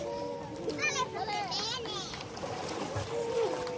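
Young children shrieking and chattering while playing in shallow water, with high-pitched squeals at the start, about a second in and again around two seconds, over light splashing.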